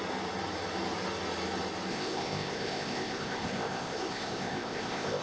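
Gas torch flame hissing steadily as it heats a copper pipe joint on a brass ball valve for soldering.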